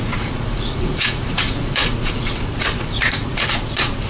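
A deck of oracle cards being shuffled by hand, with about ten sharp, irregular card snaps.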